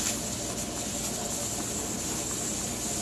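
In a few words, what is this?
pressure canner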